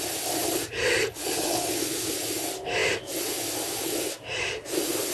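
A person breathing hard onto a DHT11 temperature-humidity sensor to warm it and raise its reading. About four long, faint breaths, each followed by a short, sharper one.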